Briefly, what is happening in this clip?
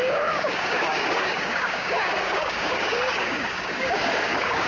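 Beach ambience at the water's edge: small waves washing in shallow water and a child splashing, with distant voices of children and adults calling across it.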